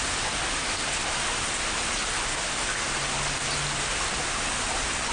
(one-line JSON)
{"title": "refrath, lustheide, rain on the balcony", "latitude": "50.95", "longitude": "7.11", "altitude": "68", "timezone": "Europe/Berlin"}